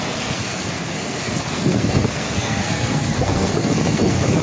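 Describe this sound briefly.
Gusting storm wind of Cyclone Bulbul buffeting the microphone over rough surf breaking against the sea wall, rising and easing in repeated gusts.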